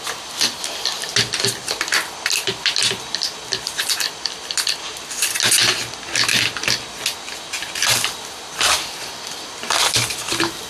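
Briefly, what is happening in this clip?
Clear plastic bag of Epsom salt crystals crinkling and crackling in irregular clicks as salt is spooned out and tipped into a plastic spray bottle.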